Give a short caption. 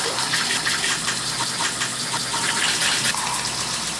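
Shower spray running, a hiss of falling water. It is uneven.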